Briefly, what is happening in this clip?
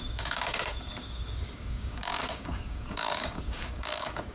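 Socket ratchet wrench clicking in short runs on each back-swing as a bolt is turned.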